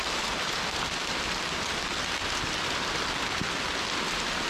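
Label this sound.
rain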